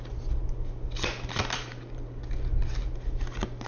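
Tarot cards being handled and shuffled, giving several sharp card snaps and clicks: a cluster about a second in and two more near the end. A steady low hum runs underneath.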